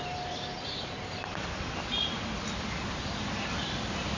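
Two quick crisp snaps, about one and a half seconds in, of taro stolons being cut into pieces against a boti blade, over faint bird chirps.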